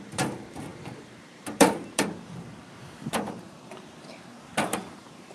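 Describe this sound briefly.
Irregular knocks and thumps of a toddler's hands and feet against a playground slide and climbing structure as he climbs up, about nine in all.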